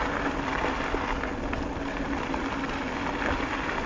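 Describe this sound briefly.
A bicycle riding over a loose gravel dirt track: its tyres crunch and rattle over small stones, over a steady rushing noise that swells and dips a little, with a few sharp ticks.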